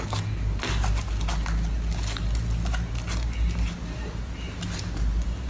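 Sticky slime being handled and pressed into small plastic tubs by hand: faint sticky crackling with a few light knocks, the clearest about half a second in, over a low steady hum.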